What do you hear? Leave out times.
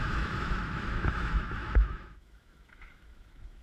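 Wind rushing over a rider-worn camera's microphone at the gallop, with irregular low thuds from the pony's hoofbeats and the jolting of the camera.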